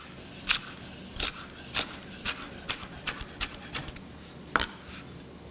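Chef's knife dicing a pasilla chili on a wooden cutting board: sharp knocks of the blade striking the board, about ten of them at an uneven pace, quicker near the middle, stopping about four and a half seconds in.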